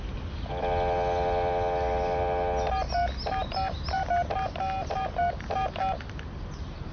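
Telephone dial tone holding steady for about two seconds, then a quick run of about ten touch-tone (DTMF) key beeps as a number is dialled.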